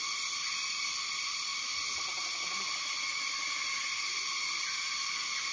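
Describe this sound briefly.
Steady, high-pitched droning of a forest insect chorus, unbroken throughout.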